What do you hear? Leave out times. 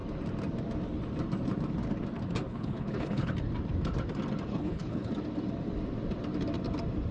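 Ride aboard a 7½-inch gauge miniature railway train: the wheels on the track give a steady rumble, with sharp, irregular clicks and ticks throughout.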